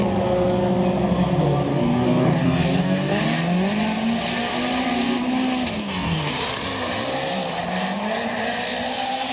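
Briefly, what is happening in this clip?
Two drift cars sliding in tandem: their engines rev up and down over and over as the drivers work the throttle, over the steady screech of spinning tyres.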